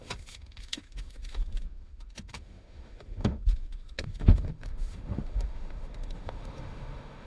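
Keys jangling with scattered handling clicks as a Chevrolet is shut off and left, and a car door thumps shut a little past four seconds in.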